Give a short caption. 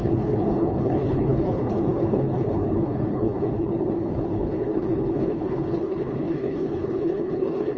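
Steady rushing roar with a steady droning hum, picked up by the onboard microphone of a Space Shuttle solid rocket booster as it falls away just after booster separation.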